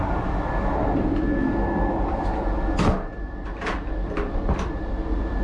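Running noise of an SNCB M6 double-decker coach in motion, heard from its vestibule: a steady rumble with a faint high whine. A few sharp clicks from about three seconds in, as the toilet door's handle and lock are worked.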